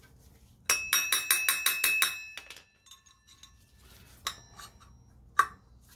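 Hammer striking a steel punch against the edge of a wheel bearing in an ATV front wheel hub, driving the bearing out: a quick run of about nine ringing metallic taps starting about half a second in, then two single taps, the last the loudest.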